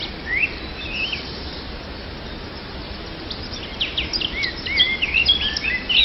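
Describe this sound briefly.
Small birds chirping and singing, faint, in short high calls and trills that come in clusters with brief lulls between.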